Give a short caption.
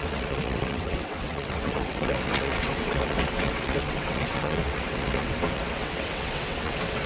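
Steady rain falling: a dense hiss with many small drip ticks scattered through it, over a constant low rumble.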